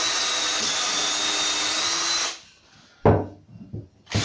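Cordless drill running at full speed as it bores through a timber batten, a steady high whine that stops about two and a half seconds in. A single sharp knock follows, and the drill starts up again near the end.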